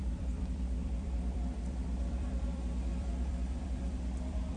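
Vehicle engine running steadily at low speed, a deep even rumble.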